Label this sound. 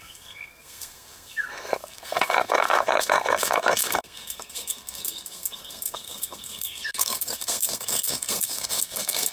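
spice grinding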